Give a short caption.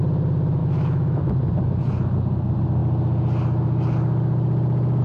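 Holden VY Commodore SS's 5.7-litre LS1 V8 driving on the road.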